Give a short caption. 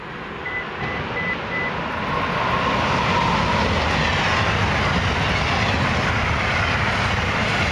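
Electric locomotive-hauled passenger train approaching and passing at speed on the electrified main line.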